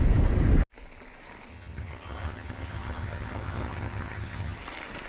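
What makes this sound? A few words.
bike tyres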